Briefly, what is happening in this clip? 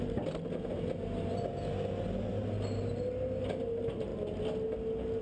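Tracked excavator running under load while digging and swinging.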